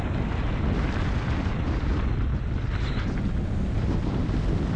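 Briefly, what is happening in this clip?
Wind buffeting an action camera's microphone, mixed with tyre roar and the rattle of a mountain bike descending a rough dirt trail at speed.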